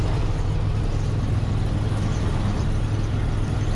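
Ford F800 grain truck driving on the road with its empty box, heard from inside the cab. The engine runs steadily under the constant hiss of road noise.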